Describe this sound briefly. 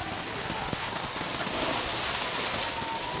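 Snowboard sliding and scraping down a slope of man-made indoor snow, a steady hiss.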